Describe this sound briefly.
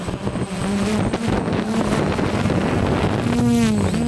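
DJI F450 quadcopter's motors and propellers buzzing steadily.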